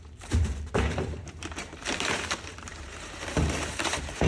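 Clear plastic bag crinkling and rustling as a turbocharger is unwrapped by hand, with several dull thumps. The loudest thump comes near the end.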